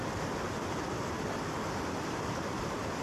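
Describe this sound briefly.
A steady, loud rushing noise with no rhythm or pitch.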